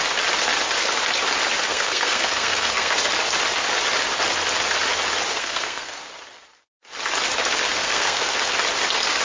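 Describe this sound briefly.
Heavy rain falling hard: a steady dense hiss with scattered sharper drops.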